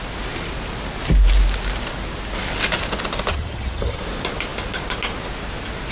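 Plastic bag lining a cardboard box crinkling and rustling while a freshly flocked wooden drawer part is handled inside it, with light clicks and ticks. A dull thump about a second in is the loudest sound.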